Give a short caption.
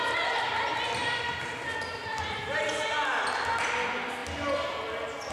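Basketball game sound: a basketball bouncing on the court amid players' shouts and calls, with no clear words.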